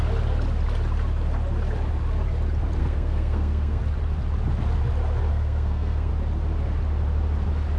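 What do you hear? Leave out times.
Canal tour boat's motor running with a steady low drone, under the wash of water rushing along the hull.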